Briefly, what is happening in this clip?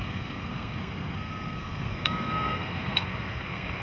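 Heavy earthmoving machines, a bulldozer and an excavator, running steadily.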